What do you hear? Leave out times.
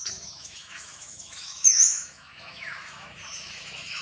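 Small birds chirping: short, high, thin calls repeated throughout.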